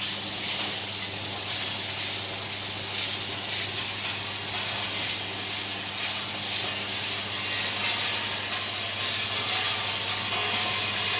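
Rotary sand-sieving drum machine running steadily, its electric motor and worm gearbox giving a constant hum under a dense hiss.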